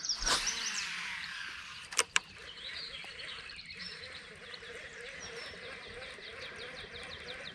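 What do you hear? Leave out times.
A baitcasting reel.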